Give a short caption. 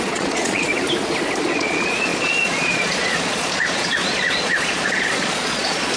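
Wild birds chirping and calling over and over, in quick runs of short chirps and warbled phrases, over a steady hiss of trickling water.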